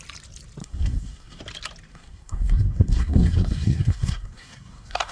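Shallow water sloshing and splashing as a woven bamboo fishing basket is dipped and swept through it, heaviest from about two and a half to four seconds in.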